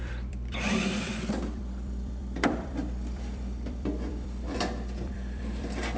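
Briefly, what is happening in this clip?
Sheet-metal fridge kick panel clattering and scraping as it is unscrewed and pulled away, over the steady low hum of the running refrigerator compressor and condenser fan.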